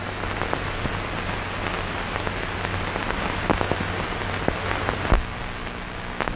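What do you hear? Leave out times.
Surface noise of an old optical film soundtrack running without narration: a steady hiss and hum crackling with sharp pops, several of them loud.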